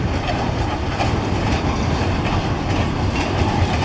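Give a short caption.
Freight train cars rolling past close by: a continuous rumble of steel wheels on rail with a rapid, irregular clickety-clack as the wheels cross rail joints. The train is made up of empty bulkhead log flatcars and gondolas.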